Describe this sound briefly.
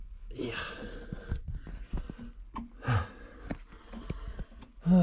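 A person army-crawling through a rocky lava tube.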